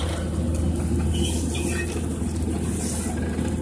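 Farm tractor engine running steadily with a low drone, pulling an implement that lays drip irrigation hose. A few brief squeaks come through around the middle.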